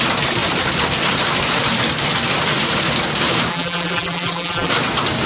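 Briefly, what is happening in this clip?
Heavy hailstorm: hailstones and rain pelting the ground in a dense, steady patter of many small impacts.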